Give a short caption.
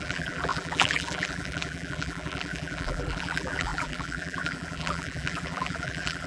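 Steady whirring of an ultralight spinning reel being cranked on a retrieve.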